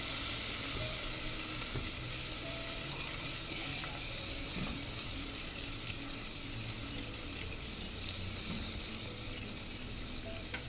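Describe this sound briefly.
Butter with a little olive oil sizzling in a saucepan as it melts.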